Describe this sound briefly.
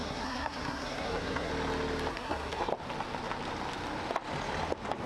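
Renault Trafic minibus rolling slowly across a gravel car park.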